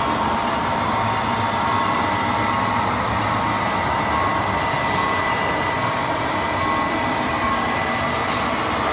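HO scale model train running along the track: a steady hum of motor and wheels on rail, with a faint tone that pulses about once every 0.8 seconds.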